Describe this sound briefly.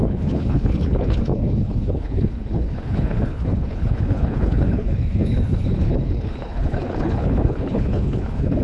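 Wind buffeting a chest-mounted action camera's microphone on a Specialized Turbo Levo electric mountain bike riding down a dirt trail, with steady tyre rumble and many rattles and knocks from the bike.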